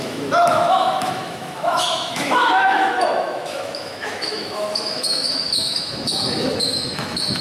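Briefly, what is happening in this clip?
Basketball being dribbled on a hard gym court, with repeated sharp bounces, short high sneaker squeaks and crowd and player voices echoing in the hall.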